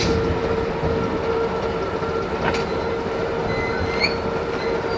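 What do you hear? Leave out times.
Freight train of hopper wagons rolling through the station, its wheels squealing in thin steady tones.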